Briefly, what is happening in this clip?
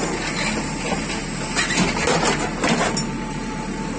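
JCB 3CX backhoe's diesel engine running under load while the steel bucket scrapes and knocks through rocky soil.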